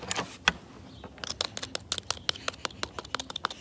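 Plastic utensils stabbing and scraping into dirt and gravel: a few sharp clicks, then a quick irregular run of clicks and scratches through the middle of the stretch.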